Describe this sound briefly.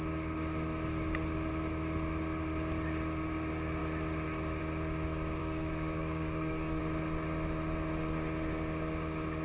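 Boat engine running steadily under way, an even drone that holds the same pitch throughout.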